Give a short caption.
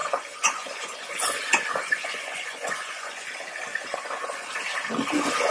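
Breaded chopped steak frying in hot oil in a pan, a steady sizzle.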